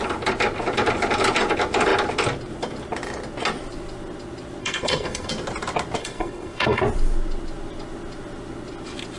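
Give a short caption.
Clear plastic protective film crinkling and tearing as it is handled and peeled off the glass face of a CRT.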